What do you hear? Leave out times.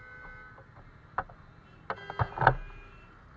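Street traffic with a low engine hum, broken by several short horn-like beeps and a few clicks.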